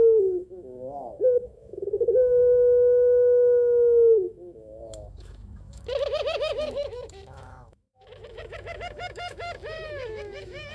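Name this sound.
dove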